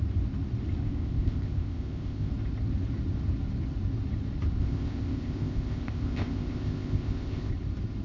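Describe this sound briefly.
Boeing 777-200ER airliner cabin noise during landing: a steady low rumble.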